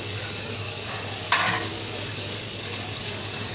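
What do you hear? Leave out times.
Long-handled metal spatula stirring tomato paste frying in desi ghee in a large aluminium pot, with a few sharp clanks of metal on the pot's side or bottom.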